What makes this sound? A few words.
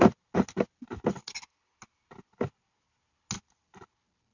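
wiring connector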